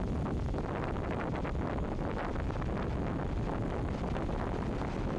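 Strong wind buffeting the camera microphone, loud and constant, over big ocean surf breaking and washing up onto a sand beach.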